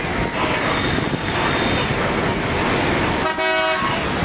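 Busy city street traffic running steadily, with a single short vehicle horn honk about three and a half seconds in.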